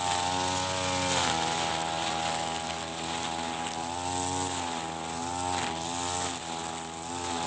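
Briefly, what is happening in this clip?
Petrol brush cutter (string trimmer) engine running at high revs while cutting grass with its nylon line.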